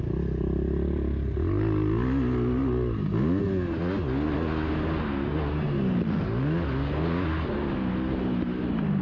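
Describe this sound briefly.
KTM 350 EXC-F's single-cylinder four-stroke engine being ridden hard, revving up and dropping off again and again as the throttle is worked through gears, jumps and turns.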